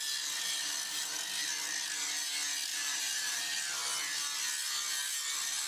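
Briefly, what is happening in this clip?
Angle grinder cutting and grinding the sheet-steel fender apron.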